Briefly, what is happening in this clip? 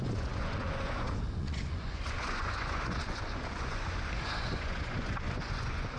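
Wind noise buffeting the microphone during a fast mountain-bike descent, rising and falling, over the rumble of knobby tyres on a dirt trail and a few sharp rattles from the bike.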